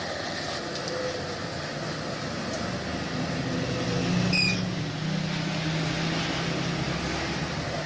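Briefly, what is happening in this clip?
Steady, even background noise like a running machine or traffic.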